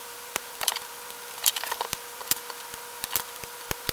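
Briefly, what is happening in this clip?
Plastic model-kit parts being snipped from their runners and trimmed with side cutters: a dense, irregular string of sharp little clicks.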